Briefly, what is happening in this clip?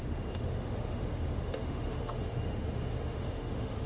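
Steady running hum of an outdoor air-conditioning condensing unit, its fan and compressor going, with a few light clicks.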